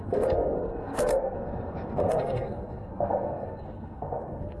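Water slapping against the boat's hull about once a second, each a sharp slap followed by a short wash, with a few crisp clicks.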